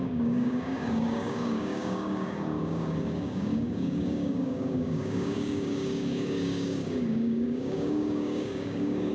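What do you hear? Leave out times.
Mud bog truck engines revving hard at high revs, the pitch dipping and climbing again a few times as the trucks power through the mud pit.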